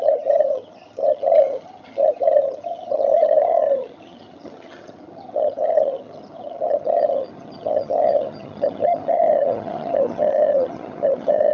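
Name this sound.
dove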